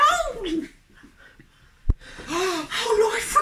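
A person's wordless vocal sounds: a drawn-out cry falling in pitch, then a pause broken by a single sharp click about one and a half seconds in, then more vocalizing near the end.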